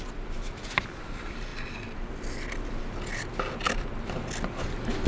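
Gloved hand pressing and smoothing a polyester fleece patch into wet silicone roof coating on sheet-metal roofing: soft rubbing and scraping with a few light clicks, and a louder low thump near the end.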